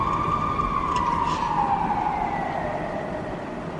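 A siren wailing: one slow tone that rises and then falls away, over a low rumbling noise, getting slightly quieter toward the end.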